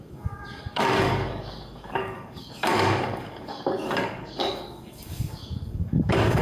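Four sharp metallic clunks, about two seconds apart, as the wheel hub and mechanical drum brake on an electric-car rear axle are worked by hand.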